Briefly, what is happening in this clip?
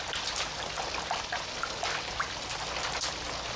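Rain falling on a clay-tiled roof.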